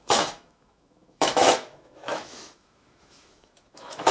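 Aluminium LS cylinder head being turned over and set down on a steel bench top: about four short metallic scrapes and knocks, spread out with quiet between them.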